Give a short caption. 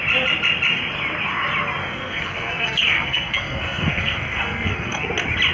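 Myna calling on its own.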